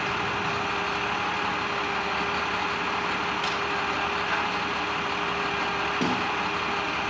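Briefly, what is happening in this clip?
Utility boom truck's engine running at a steady idle, an even, continuous drone with a steady hum over it.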